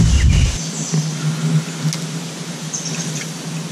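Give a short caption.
Creek-side bush ambience.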